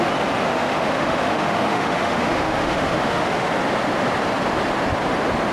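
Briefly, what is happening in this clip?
Mountain river rushing steadily over a rocky bed.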